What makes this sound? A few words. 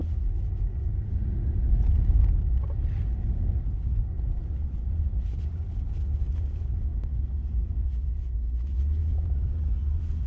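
car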